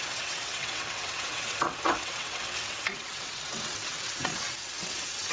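Onion-tomato masala sizzling steadily in hot oil in a non-stick wok, with potato cubes just added. A few short knocks and scrapes of a spatula against the pan come through the sizzle.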